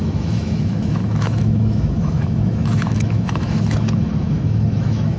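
Steady low hum of supermarket refrigerated display cases, with a few light clicks and crinkles between about one and a half and four seconds in as a plastic-wrapped pack of sliced ham is handled.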